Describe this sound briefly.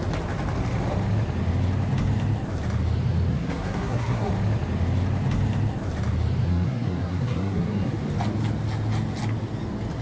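City street ambience: a steady low traffic rumble with a few faint sharp clicks.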